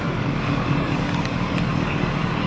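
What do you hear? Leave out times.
Steady low engine rumble with a faint hum, from the passing ship and its tug or from nearby traffic.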